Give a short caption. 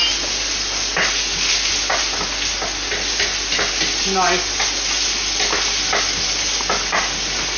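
Chopped onion sizzling in olive oil in a frying pan, stirred with a wooden spatula that scrapes and knocks against the pan.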